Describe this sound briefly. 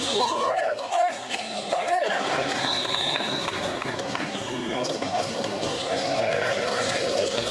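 Basketball game in an echoing gym: a basketball bouncing on the hardwood court, sneakers squeaking in short chirps several times, and a steady background of players and spectators talking and calling out.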